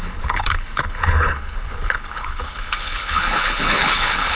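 Muffled rumble and a few knocks from firefighters working a burning house, with a steady rushing hiss rising about three seconds in.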